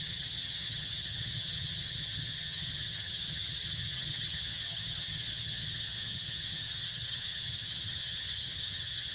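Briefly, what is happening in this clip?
Steady, high-pitched chorus of insects buzzing without a break, over a low steady rumble.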